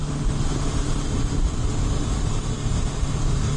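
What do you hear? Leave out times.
Kawasaki Concours ZG1000's inline-four engine running steadily at cruising speed, with wind rush over the microphone.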